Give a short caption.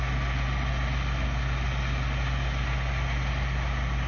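A heavy engine running steadily at an unchanging pitch, a constant low drone with no revving or breaks.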